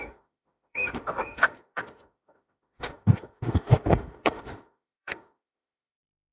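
Clicks, knocks and short rattles of the plastic and stainless-steel parts of a clothes drying stand as a wing is fitted onto its frame by hand. The sounds come in two clusters of sharp clicks, and the second holds a few duller knocks.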